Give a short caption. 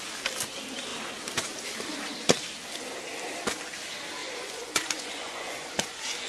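About a dozen sharp clicks and knocks at uneven intervals.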